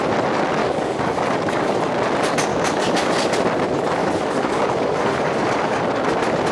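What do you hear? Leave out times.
Express passenger train running at speed, heard from a coach.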